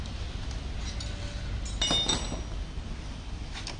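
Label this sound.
metal clink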